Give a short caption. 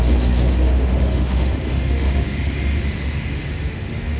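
Chichibu Railway Deki 108 electric locomotive and its 12-series coaches running past with a heavy rumble and repeated clacks of wheels on the rails. The sound swells.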